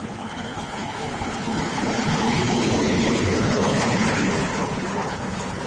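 A vehicle passing by: a broad engine noise that grows louder, peaks about halfway through and fades away.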